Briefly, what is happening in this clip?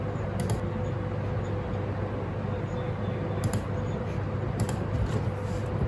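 Laptop keyboard typing: a few isolated clicks, likely from the wireless mouse.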